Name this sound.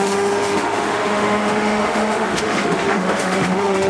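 car engine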